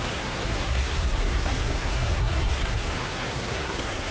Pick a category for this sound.
Soundscapes > Nature